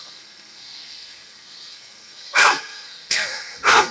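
A dog barking three times in quick succession in the second half, standing in shallow lake water and barking at seaweed it sees underwater.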